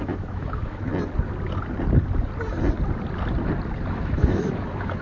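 Water sounds around a kayak moving slowly on calm sea water, with a couple of brief faint splashes.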